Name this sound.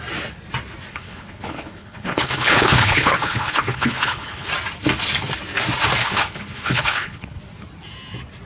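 wrapper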